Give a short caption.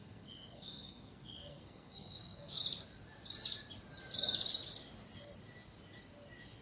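Birds calling.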